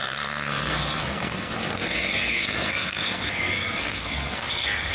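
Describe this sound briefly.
Several motocross bikes' engines revving through the turns. The pitch rises and falls as the riders work the throttle, with several bikes overlapping.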